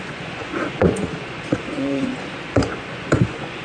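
A spoon knocking against a glass mixing bowl while stirring stiff corn masa dough: several sharp, irregular knocks.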